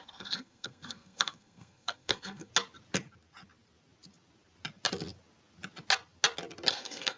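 Silicone bubbles of a pop-it fidget toy being pushed in with a finger: a string of quick, irregular clicks and pops, with a pause of about a second midway. The owner finds this toy's pop not very good.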